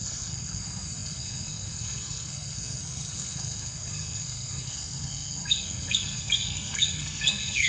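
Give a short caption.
Wild birds chirping in several bursts of rapid repeated notes, some ending in short falling sweeps, over a steady high-pitched insect drone and a low steady rumble.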